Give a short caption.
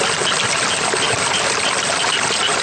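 Steady trickle of running water in a small irrigation ditch.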